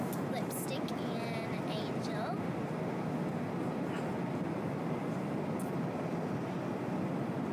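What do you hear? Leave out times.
Airliner cabin noise at cruising altitude: a steady, even rumble of engines and airflow that holds at one level throughout.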